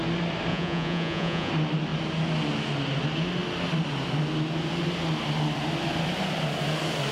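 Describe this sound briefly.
Turbocharged diesel super farm pulling tractor running hard under load down the track, its engine note wavering up and down.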